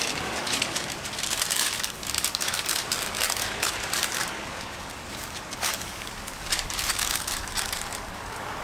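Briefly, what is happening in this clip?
Toast sizzling on a flat-top griddle, with the clicks and scrapes of a metal spatula. Denser rustling and handling noise comes in the last part, as the sandwich goes into a paper wrapper.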